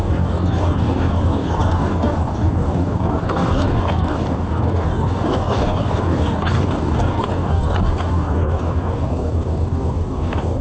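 Steady low rumble of wind buffeting the microphone, with small waves lapping against the rocks; a single short knock about seven and a half seconds in.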